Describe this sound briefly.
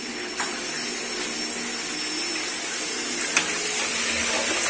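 Coated chicken pieces frying in hot oil, a steady sizzling hiss with a few small pops.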